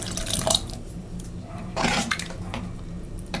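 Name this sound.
pouring water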